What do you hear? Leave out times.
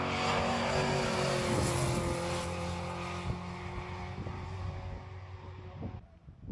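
A classic car's engine racing past along a hillclimb course.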